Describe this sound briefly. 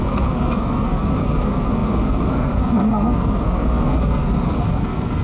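Steady car-cabin noise while driving at road speed: engine and tyre rumble with wind coming in through an open window.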